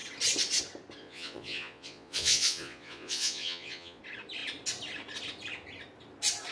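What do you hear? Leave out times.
Tailor's chalk drawn across cotton fabric in a series of short scratchy strokes, tracing a pattern's outline.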